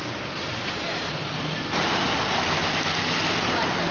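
Outdoor street ambience: steady traffic noise with faint voices, until a louder rushing hiss sets in suddenly about halfway through.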